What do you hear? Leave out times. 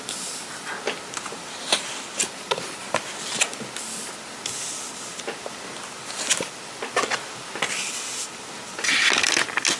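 Tarot cards being handled and dealt onto a cloth-covered table: light, scattered taps and slides as cards are drawn and laid down.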